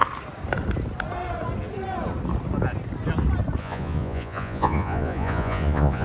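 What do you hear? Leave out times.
Pickleball rally sounds: sharp, scattered pops of paddles striking a plastic pickleball, the loudest events, with shoe scuffs on the hard court. Indistinct voices from players on this and nearby courts carry on underneath throughout.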